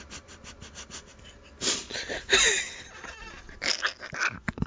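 A person laughing hard in breathy, wheezing bursts, with short quieter gaps between.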